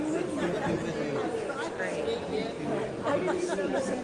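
A congregation chatting and greeting one another: many voices talking at once, overlapping in a large hall.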